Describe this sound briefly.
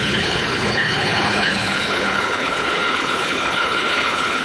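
A train passing a grade crossing, with loud, dense running and wheel noise.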